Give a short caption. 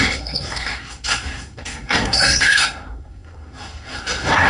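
Chair squeaking in four short, irregular bursts as someone sitting in it shifts their weight.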